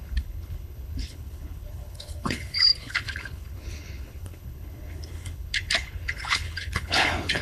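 A dog moving through dry leaves and brush and mouthing a plastic ball: scattered crunches and clicks, with a denser run of crackling near the end.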